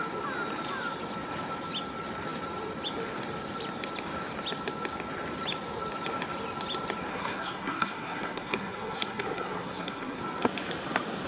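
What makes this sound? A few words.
woodpecker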